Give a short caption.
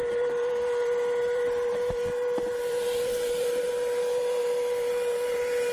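Comfyer 22.2 V cordless cyclonic vacuum running with its crevice tool: a loud, steady, high motor whine over the rush of air as it sucks dirt off a rubber floor mat.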